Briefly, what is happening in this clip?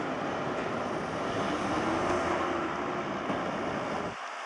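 Engine of a high-wire stunt motorcycle running as it rides along a wire overhead, its pitch rising and falling.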